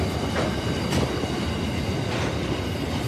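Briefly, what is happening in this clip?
Freight train's loaded container wagons rolling past at steady speed: a continuous rumble of wheels on rail, with sharp clicks scattered through it as the wheels cross rail joints.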